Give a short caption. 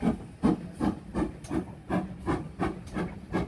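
Steam locomotive working under steam.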